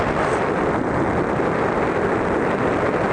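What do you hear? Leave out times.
RC plane in flight heard from on board: the motor's steady noise mixed with rushing air on the microphone, loud and unchanging throughout.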